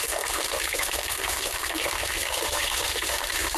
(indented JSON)
{
  "date": "2011-07-11 16:13:00",
  "description": "Florac, Rue du Thérond, the fountain",
  "latitude": "44.33",
  "longitude": "3.59",
  "altitude": "550",
  "timezone": "Europe/Paris"
}